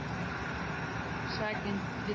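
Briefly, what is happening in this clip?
Electric dog grooming clippers running steadily.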